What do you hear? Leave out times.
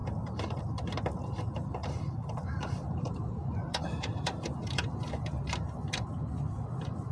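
Hand tools clinking on metal under the hood during starter work.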